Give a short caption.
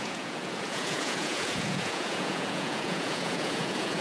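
Ocean surf: shallow foamy waves washing in over the sand in a steady wash.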